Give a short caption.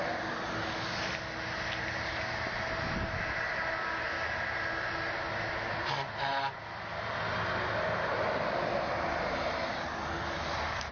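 Tractor-trailer trucks driving past close by, one after another: loud engine and tyre noise that eases briefly between them.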